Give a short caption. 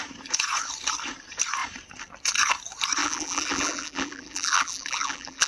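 Dry, flaky freezer frost crunching close to the microphone: a dense, continuous run of crisp crackles and crunches.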